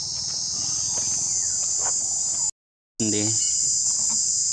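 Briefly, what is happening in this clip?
Steady high-pitched drone of an insect chorus.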